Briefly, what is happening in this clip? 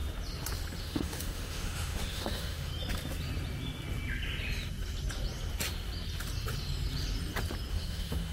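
Footsteps on a stone garden path, with birds calling now and then over a steady low rumble of outdoor background noise.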